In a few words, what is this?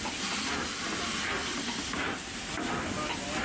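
steam locomotive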